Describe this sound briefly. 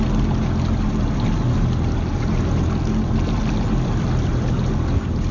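Twin outboard motors on a boat's stern running steadily while trolling, a constant low hum, over the wash of the wake churning behind the boat.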